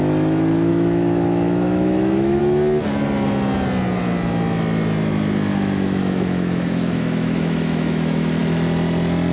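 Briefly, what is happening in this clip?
Ducati Hypermotard 939's L-twin engine at speed on track: it revs up, drops off suddenly and winds down as the bike slows for a corner.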